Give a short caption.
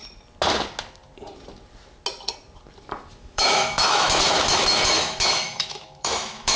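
Hammer driving a steel punch against the interference-fit pinion pins of a Powerglide planetary carrier to knock out the long gears. The sharp metal-on-metal strikes come in three long runs of rapid blows, with short pauses between.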